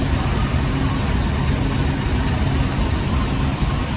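Isuzu Giga heavy truck's diesel engine idling steadily while parked, a constant low hum.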